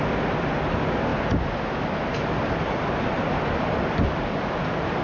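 Steady rush of flowing water, with a few faint brief clicks about one, two and three and a half seconds in.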